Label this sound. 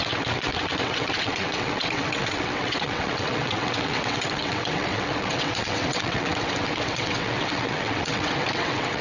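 computer keyboard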